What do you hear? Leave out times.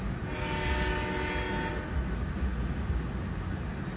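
Union Pacific freight train passing a road crossing: a low, steady rumble of cars rolling by, heard from inside a car.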